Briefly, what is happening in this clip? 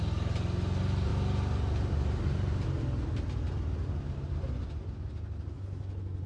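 Ford 332 Y-block V8 of a 1962 Ford C750 cabover truck revving up under load, heard from inside the cab.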